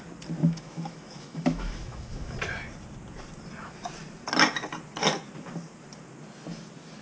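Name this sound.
faucet parts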